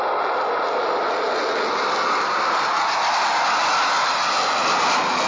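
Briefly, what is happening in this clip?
Jet engines of four General Dynamics F-16 Fighting Falcons at takeoff power during a formation takeoff roll and climb-out.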